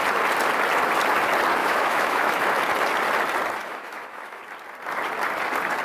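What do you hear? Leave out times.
Audience applauding.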